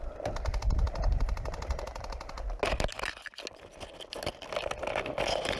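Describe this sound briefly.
Pushing through dense brush close to the microphone: branches and twigs scraping, rustling and snapping, giving irregular runs of sharp cracks and clicks with a couple of brief pauses.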